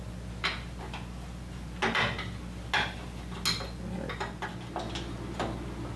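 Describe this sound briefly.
Irregular metallic clicks and clinks of a wrench working loose the top screw and nut of a 1930s Wayne 60 gas pump's vent.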